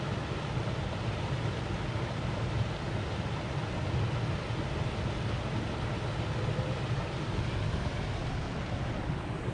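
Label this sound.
waterfall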